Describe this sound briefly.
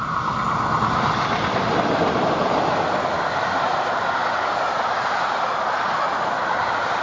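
Locomotive-hauled train of older passenger coaches passing close by.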